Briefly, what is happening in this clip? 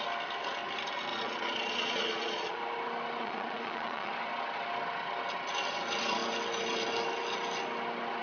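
Wood lathe motor running steadily while a hand turning chisel scrapes and shaves a spinning teak table leg. The cutting hiss comes in several bouts over the lathe's hum.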